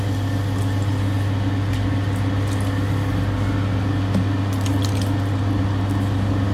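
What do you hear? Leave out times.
Electric potter's wheel running with a steady low motor hum, with faint squelching of wet stoneware clay under the hands as a cylinder spins.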